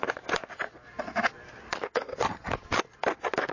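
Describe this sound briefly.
Irregular clicks, knocks and rubbing close to the microphone as the camera is handled and fiddled with.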